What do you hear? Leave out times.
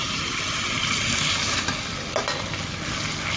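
Hot mustard oil sizzling steadily in a kadai, the hiss slowly fading.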